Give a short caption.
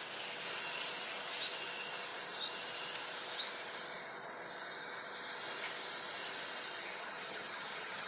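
Thin sugar syrup simmering in an iron kadhai over a wood fire, a steady bubbling hiss. Birds chirp throughout, short falling notes coming in little clusters.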